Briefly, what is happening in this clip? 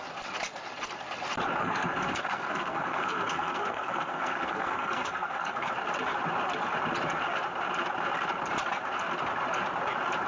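Antique side-shaft stationary engine running, with a steady run of clicks and clatter from its valve gear.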